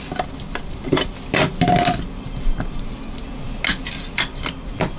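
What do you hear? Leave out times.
Clear hard-plastic card cases clicking and knocking as they are handled and set down: a string of sharp separate clicks.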